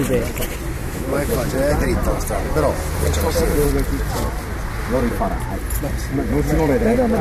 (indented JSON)
{
  "title": "Ristorante 59, (romanlux)",
  "description": "Saluti italiani davanti al ristorante alle 2 di notte... (EDIROL R-09HR)",
  "latitude": "38.12",
  "longitude": "13.36",
  "altitude": "27",
  "timezone": "Europe/Berlin"
}